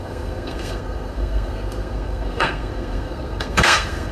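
Sharp clicks of a hand tool working on a replica gun: a faint tick about half a second in, a clear click a little under two and a half seconds in, and the loudest click about three and a half seconds in.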